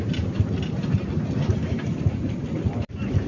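Motorized rail trolley (molek) running along the track, its engine and steel wheels clattering on the rails in a steady loud rumble with irregular small knocks. The sound cuts out for an instant a little past two and a half seconds in.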